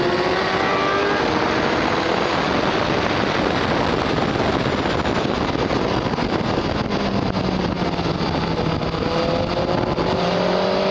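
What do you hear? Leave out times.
Honda CBR1000RR Fireblade's inline-four engine heard onboard at speed, its pitch climbing and dropping back at each upshift as it accelerates through the gears, three runs in all, with heavy wind rush in between.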